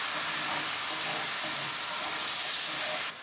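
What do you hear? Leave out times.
Brandy and shallots sizzling hard in a hot skillet as the pan is deglazed and stirred with a wooden spatula, a loud steady hiss.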